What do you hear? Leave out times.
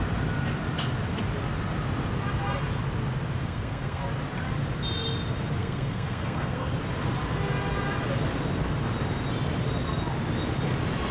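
Steady city street traffic noise, mostly low, with voices mixed in.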